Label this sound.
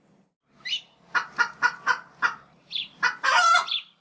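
chicken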